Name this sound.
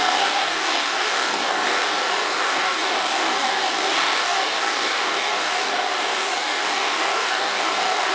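robot vacuum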